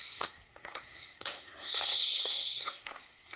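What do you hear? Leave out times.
Handling noise from plastic toys: a doll and building blocks knocked and shuffled, with several sharp clicks and a couple of short hissing rustles.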